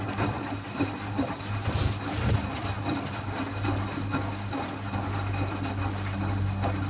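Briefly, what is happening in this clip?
Zanussi EW800 front-loading washing machine in its wash phase: the drum tumbles a load of darks in sudsy water, with a steady motor hum, sloshing and soft clunks of the laundry.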